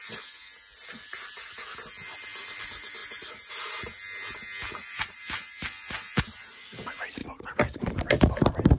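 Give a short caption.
Close-miked ASMR hand sounds: gloved hands rapidly scratching, rubbing and tapping an object against the microphone, making a steady hiss dotted with quick clicks.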